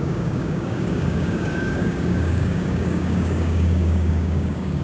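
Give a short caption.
Steady road and wind noise from a motorcycle riding in dense traffic.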